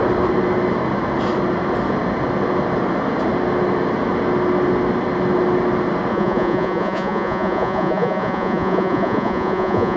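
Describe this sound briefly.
Metalworking machine tool running steadily, a continuous drone with a hum that pulses at a regular beat.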